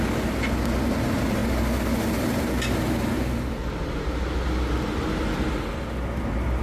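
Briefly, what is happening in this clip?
Steady low rumble of a ship's engines and deck machinery, with a few short clicks now and then.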